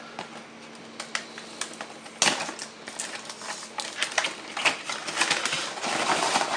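Cardboard mouse box handled in the hands: small scratches and taps as its seal stickers are picked and peeled off, one sharp knock about two and a half seconds in, and denser rustling and scraping of the cardboard near the end.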